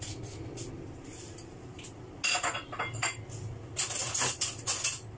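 Kitchen utensils and crockery clattering: two bursts of metal-and-ceramic clinking, the first about two seconds in and the second about a second and a half later, as a spoon is fetched from among the dishes.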